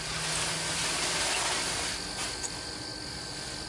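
Steady chorus of crickets and other insects trilling, with a soft rushing swell that rises about half a second in and dies away by about two seconds, and a small click near the end.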